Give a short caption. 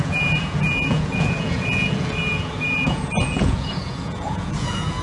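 Croydon tram's door warning.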